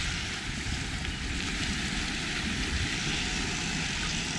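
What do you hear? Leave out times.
Wind buffeting the microphone as a fluttering low rumble over a steady breezy hiss.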